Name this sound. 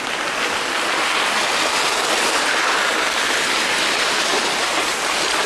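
skis on snow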